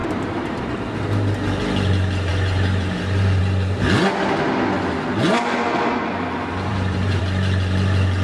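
Sports car engine revving: the pitch rises sharply near the start and twice more about four and five seconds in, over a steady low drone.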